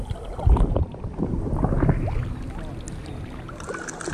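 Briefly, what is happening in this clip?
Muffled underwater sound picked up by a submerged camera: water sloshing and gurgling against the housing, with scattered small clicks.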